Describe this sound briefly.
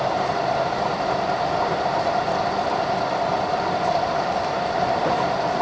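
Inside the front of a Chizu Express HOT7000-series diesel railcar running at speed: a steady running drone of engine, transmission and wheels on the rails, with a strong constant hum and a few faint clicks.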